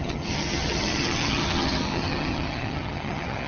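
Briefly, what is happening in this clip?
Intercity coach diesel engines running with a steady low rumble.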